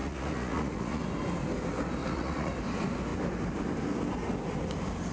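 Rainforest Cafe's simulated thunderstorm effect: a loud, steady low rumble of recorded thunder.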